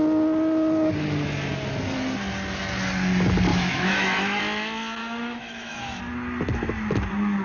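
Alfa Romeo Giulietta rally saloons' small four-cylinder engines running at high revs as the cars pass one after another. One high steady engine note gives way about half a second in to a lower one that climbs slightly, with a swell of tyre and road noise about three and a half seconds in.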